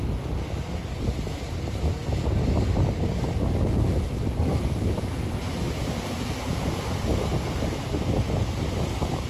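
Wind buffeting the microphone over surf, with a jet ski's engine running out on the water.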